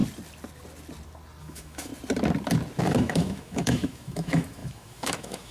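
A single thump, then a quiet pause, then a run of irregular clattering knocks and clicks, like hard objects being handled and set down.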